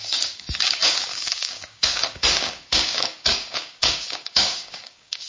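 A baby's hand slapping a plastic packet of wet wipes on a tabletop over and over, about two sharp slaps a second, thinning out near the end.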